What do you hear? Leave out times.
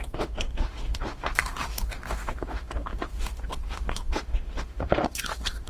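Crunching and chewing of deep-fried, breadcrumb-coated rolls: bite after bite of crisp crust, one crackly crunch after another.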